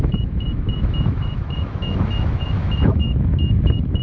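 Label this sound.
variometer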